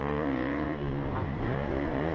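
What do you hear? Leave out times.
Motocross dirt bike engine heard on board, its pitch rising and falling over and over as the rider accelerates up through the gears and backs off for turns, with wind and track noise behind it.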